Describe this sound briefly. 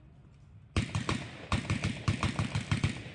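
Blank gunfire in a mock battle.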